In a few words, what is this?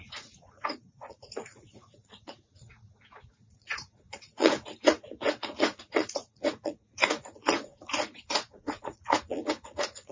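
chewing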